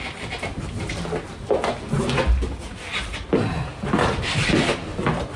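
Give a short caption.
Irregular scraping and rubbing from hand work on the old PVC drain pipe and the wood framing at the foot of a stud wall.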